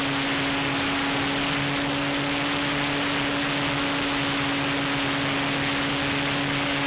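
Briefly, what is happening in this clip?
Electric motor and propeller of an E-flite Beaver RC model plane, heard from a camera on board, running at a steady pitch with a constant hum. Dense rushing airflow noise over the microphone runs along with it.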